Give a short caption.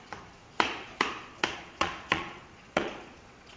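A knife cutting through the crispy baked cheddar and mozzarella topping of a pasta bake in a stainless steel pan.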